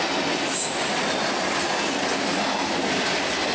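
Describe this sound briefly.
Long mixed freight train's cars (boxcars, covered hoppers and autoracks) rolling by at speed, their steel wheels on the rails making a steady, loud rumble.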